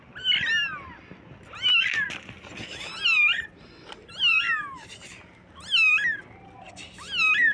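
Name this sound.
kitten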